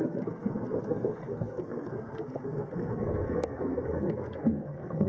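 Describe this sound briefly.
Underwater ambient noise as picked up by a submerged camera.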